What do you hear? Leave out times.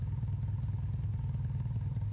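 BMW R nineT's boxer twin running through a Remus Mesh Double stainless-steel twin silencer, idling steadily. Two sets of short throttle blips, each revving up and dropping straight back to idle.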